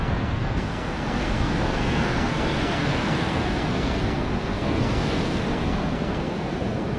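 Rough surf washing and breaking, a steady wash of noise, with wind buffeting the microphone.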